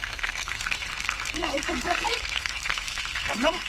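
Chicken wings frying in hot oil in a pan on a portable gas stove: a steady crackling sizzle with dense popping of spattering fat, which the cook puts down to rainwater getting into the oil.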